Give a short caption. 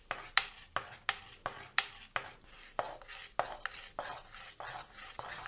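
Thin wooden rolling pin rolling out hand-made pastry dough on a marble counter.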